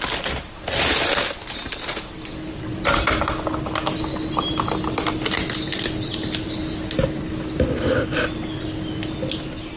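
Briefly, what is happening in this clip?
Thin plastic piping bag crinkling and rustling as it is handled, filled with custard cream and twisted shut.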